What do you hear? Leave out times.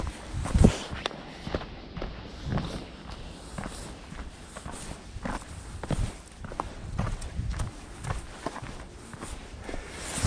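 A hiker's footsteps on a dry, leaf-littered, stony mountain trail, an irregular run of steps scuffing through fallen leaves and onto rock.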